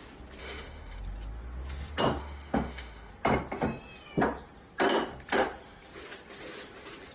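A low rumble, then about seven sharp clicks and knocks, irregular and roughly half a second apart, over a few seconds.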